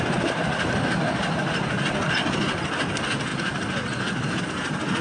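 Ride-on miniature train running steadily along its track, its cars rattling and clacking, heard from aboard one of the cars.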